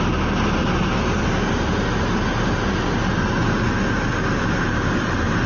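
Steady car cabin noise heard from inside the car: an even low rumble with a hiss over it, unchanging throughout.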